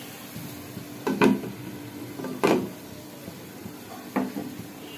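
Glass cooking lid being put onto an aluminium wok of vegetables: three short clinks and knocks, about a second in, near the middle and near the end, over a steady low hum.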